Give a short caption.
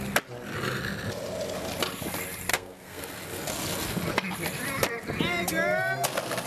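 Skateboard wheels rolling on rough asphalt, broken by several sharp clacks of the board's tail popping and the board landing.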